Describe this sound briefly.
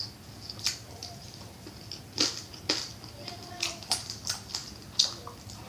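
Close-up eating sounds: irregular crisp crunches, wet mouth clicks and lip smacks as pieces of fried quail are chewed.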